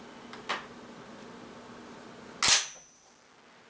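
Remington Model 1100 shotgun's action worked by hand: a light click as the bolt is drawn back, then about two seconds later a single sharp metallic clack with a brief ring as the bolt slams forward and closes.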